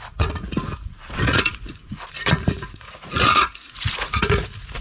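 Hollow concrete blocks being set down and shifted into place on gritty ground: three sharp knocks about two seconds apart, with gritty scraping between them.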